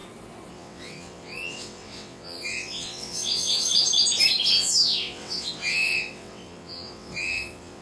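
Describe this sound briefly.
Goldfinch-hybrid nestlings begging while a parent feeds them.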